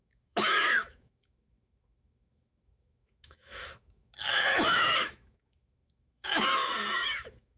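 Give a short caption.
A man coughing, clearing his throat and groaning in disgust after a mouthful of sauerkraut, in three short outbursts separated by silence.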